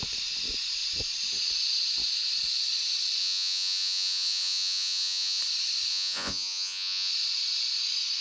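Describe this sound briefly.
Scratch-start TIG welding torch hissing steadily on stainless steel pipe.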